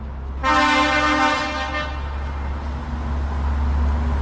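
A vehicle horn gives one steady blast of about a second and a half, over a continuous low rumble that grows louder toward the end.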